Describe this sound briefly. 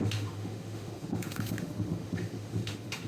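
Hot milky water simmering in an electric rice cooker: irregular small pops and ticks over a steady low hum.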